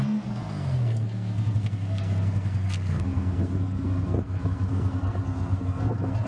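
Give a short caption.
A car engine idling steadily.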